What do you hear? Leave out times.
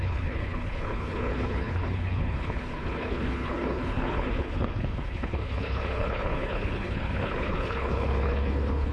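Yamaha XT1200Z Super Ténéré's parallel-twin engine running under way, with wind buffeting the microphone.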